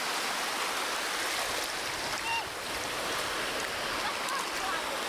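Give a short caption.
Sea surf: small waves breaking and washing over the shallows at the water's edge, a steady rush.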